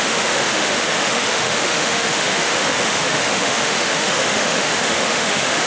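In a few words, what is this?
waterfall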